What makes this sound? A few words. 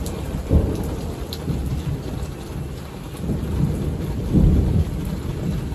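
thunderstorm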